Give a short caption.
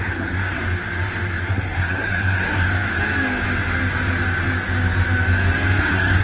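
Polaris XCF 440 snowmobile's two-stroke engine running under way, its pitch rising and falling with the throttle over a steady hiss.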